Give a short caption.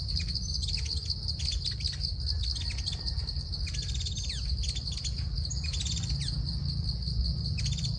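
A cricket's steady, high, pulsing trill, with small birds giving short, high chirps over it again and again.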